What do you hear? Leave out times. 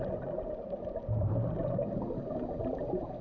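Continuous gurgling, bubbling water heard as if underwater, with irregular low rumbles coming and going.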